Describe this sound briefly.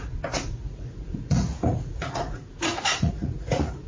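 Scattered light clicks and taps of a metal Bondo body filler can being handled, with a small tool working at its lid to pry it open.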